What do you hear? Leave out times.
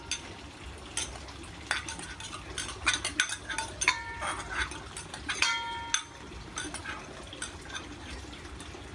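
A metal ladle clinking against small ceramic bowls and a stainless steel mixing bowl as ingredients are scooped and tipped in: irregular sharp clinks throughout, a couple of them ringing on briefly.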